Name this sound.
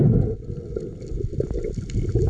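water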